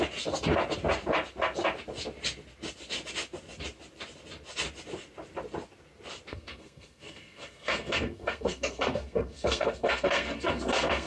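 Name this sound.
paintbrush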